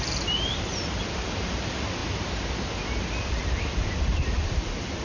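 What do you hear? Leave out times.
Outdoor ambience.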